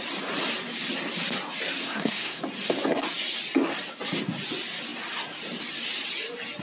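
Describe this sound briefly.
A whiteboard eraser rubbed back and forth over a whiteboard, wiping off marker writing in repeated scrubbing strokes.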